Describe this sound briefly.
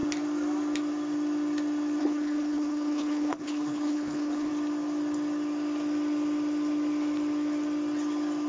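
A steady machine hum at one constant pitch.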